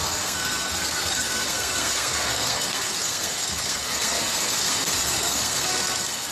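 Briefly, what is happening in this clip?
Heavy rain falling steadily and splashing on surfaces.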